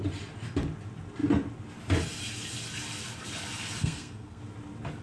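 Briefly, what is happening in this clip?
Metal pots and utensils knock and clatter several times.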